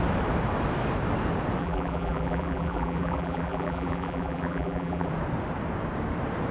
Lexington Ave, New York, NY, USA - Lex Ave Walk
A short walk around Lexington Ave., starting at the Chrysler Building and moving up towards E47st street and then Park Ave.
General sounds of traffic, pedestrians, constructions, and footsteps.
11 February 2022, ~11:00